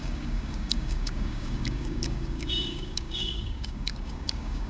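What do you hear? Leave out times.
Steady low rumble of road traffic.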